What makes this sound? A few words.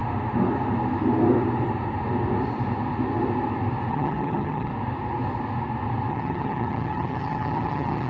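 drone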